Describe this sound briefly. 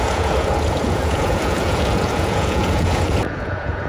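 Motor yacht cruising past, its engines and wake heard as a steady rushing noise over a low rumble.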